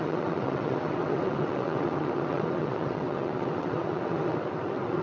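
Steady road and engine noise inside a car's cabin as it drives at speed.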